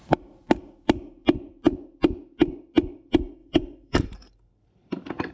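A hammer drives a screwdriver against the outer lip of a worn wheel bearing to knock it out of a zero-turn mower's front wheel hub. About eleven even, ringing metal strikes come at roughly two and a half a second. After a brief pause, a few lighter taps follow near the end.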